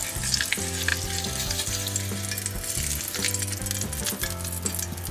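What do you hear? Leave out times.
Bacon grease sizzling and crackling in a miniature metal frying pan as a quail egg fries. Occasional light clicks and scrapes come from a small spoon and spatula working in the pan.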